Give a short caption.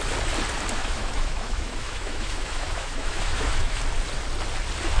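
Wind buffeting the microphone: an uneven low rumble over a steady rushing noise.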